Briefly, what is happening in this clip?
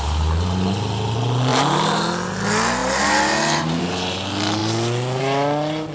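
C6 Corvette Grand Sport's 6.2-litre LS3 V8 rumbling at low speed with one short blip of the throttle.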